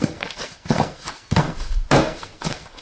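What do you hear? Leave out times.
Sheets of paper being handled and rustled, with the sharp clunk of a stapler driving staples through the paper several times.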